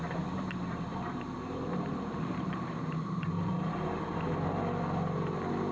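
Off-road vehicle's engine running at low speed on a rough dirt trail, its pitch rising and falling with the throttle. Occasional short knocks and rattles come through as it bounces over the ruts.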